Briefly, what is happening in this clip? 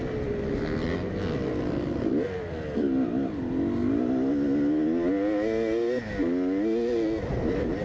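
Dirt bike engine being ridden hard on a dirt trail, revving up and dropping off again and again through the gears and throttle changes, with occasional short knocks.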